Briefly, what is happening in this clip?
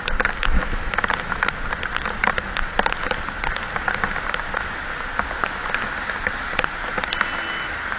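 Steady rain, with frequent sharp, irregular ticks of raindrops hitting hard surfaces.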